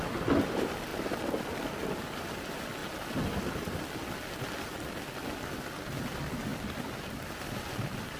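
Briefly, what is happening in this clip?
Heavy rain falling steadily on a tent, with several rolls of thunder.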